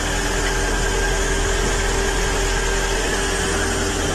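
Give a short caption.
Vehicle engine idling, a steady low hum with a faint constant tone over it.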